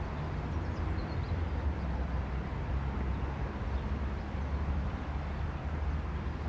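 Diamond DA42 Twin Star's twin engines running steadily at low power, heard as an even low drone while the aircraft waits on the runway before takeoff.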